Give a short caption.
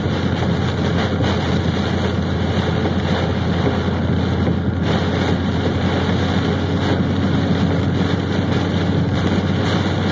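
Torrential rain pounding on a car's roof and windshield, with steady tyre spray and a low engine drone heard inside the cabin; a continuous heavy wash of noise that does not let up.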